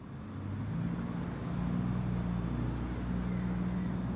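Engines of a light-engine consist of three diesel freight locomotives running with a steady low drone as they approach, growing louder over the first second or two.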